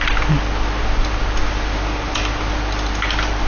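Typing on a computer keyboard: a handful of scattered, separate keystrokes, over a faint steady hum.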